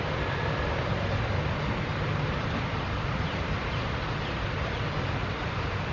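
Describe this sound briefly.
Steady jet engine noise from airliners moving on a wet airport surface: a low rumble under a broad, even hiss.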